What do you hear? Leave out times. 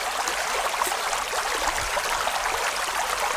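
Shallow stream riffle running over rocks close to the microphone.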